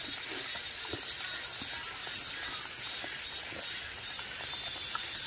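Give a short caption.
Dog licking and chewing at a cherry tomato held in a hand, soft wet smacks, under a steady high drone of insects.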